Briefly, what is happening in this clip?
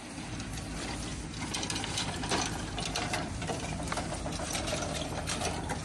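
A cart rattling and clicking as it is pushed along, with irregular sharp clicks over a low rumble.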